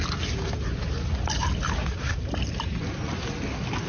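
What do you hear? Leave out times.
Plastic crinkling and handling of a soft wine pouch and wine pouring into a plastic wine glass, with a few sharp clicks and taps, over a steady low rumble of wind.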